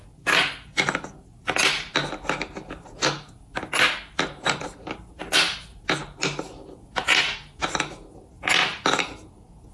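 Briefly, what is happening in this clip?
Wooden balls knocking against a wooden spoon and dropping into wooden cups.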